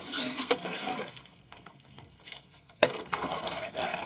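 Steel spoon stirring and sloshing hot milk in a metal pot, in two spells with a quieter pause between; the second spell starts with a sharp knock.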